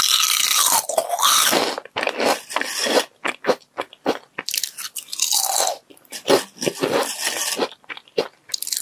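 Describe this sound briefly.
Crispy yam chips crunching and being chewed close to the microphone.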